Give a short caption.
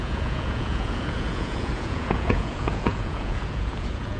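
Wind buffeting the microphone as a low rumble over a steady outdoor background hiss.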